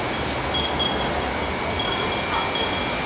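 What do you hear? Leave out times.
Outdoor ambience: a steady hiss with a faint constant high tone, and short high-pitched chiming or chirping notes repeating at a few fixed pitches.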